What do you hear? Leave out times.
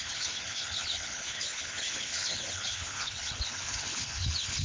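Outdoor rural ambience.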